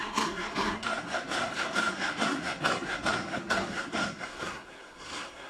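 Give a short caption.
Hand saw cutting through a wooden saw-handle blank in quick, even strokes, with a steady high note under the strokes.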